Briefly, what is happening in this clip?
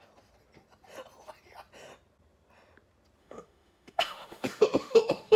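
A man's voice making non-speech sounds: faint murmurs and breaths.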